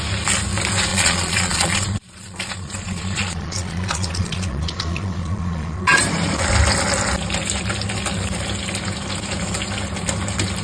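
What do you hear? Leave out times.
Manchurian gravy bubbling and sizzling in an iron kadai while a silicone spatula stirs it, over a steady low hum.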